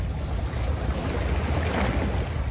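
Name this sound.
lake waves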